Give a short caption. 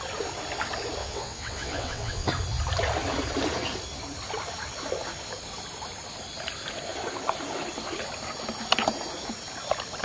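Shallow river water trickling and sloshing, with scattered small splashes and knocks.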